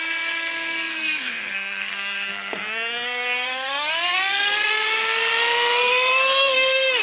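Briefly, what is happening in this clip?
Traxxas Revo 3.3's two-stroke nitro engine running during break-in.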